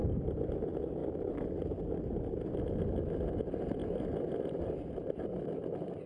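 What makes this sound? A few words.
skateboard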